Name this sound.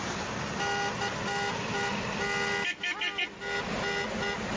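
vehicle horn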